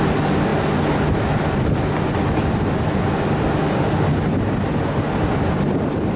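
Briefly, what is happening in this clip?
Wind buffeting the microphone on a cruise ship's high open deck: a steady, loud rushing noise.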